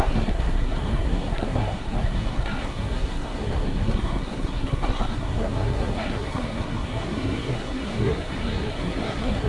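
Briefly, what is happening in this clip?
Nankai 2200 series electric train running along the line, heard aboard: a steady low rumble of wheels on rail with occasional light clicks from the rail joints.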